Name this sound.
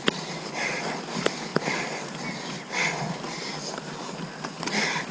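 breathing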